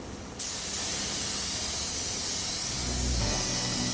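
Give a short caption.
Gravity-feed compressed-air paint spray gun hissing steadily as paint is sprayed.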